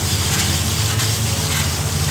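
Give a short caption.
Greenhouse roof-washing machine running: its pump unit hums steadily while its nozzles spray water onto the glass roof with a loud hiss.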